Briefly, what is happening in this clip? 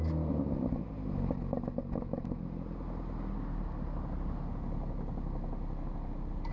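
Exhaust of a 2013 BMW F30 328i, a turbocharged 2.0-litre four-cylinder, through an M Performance exhaust, heard right at the tailpipes.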